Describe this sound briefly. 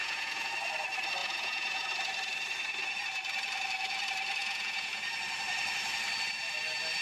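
Hydraulic earth auger switched on suddenly and running steadily, a high whine that holds one pitch as the bit turns in the soil.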